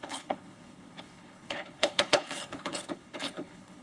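Screws being fully tightened with a 90-degree Phillips screwdriver, securing a plastic mud flap to the fender: a run of irregular clicks and scrapes, busiest about two seconds in.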